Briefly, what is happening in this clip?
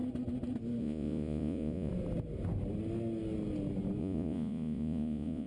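Car engine under hard acceleration from a standing start, heard from inside the cabin.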